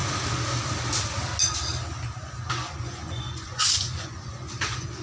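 A steady low rumble with a few short clicks and scrapes of a metal spoon on a china plate as someone eats, the sharpest one about three and a half seconds in.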